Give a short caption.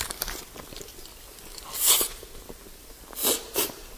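Close-miked biting and chewing of a soft pink filled bun.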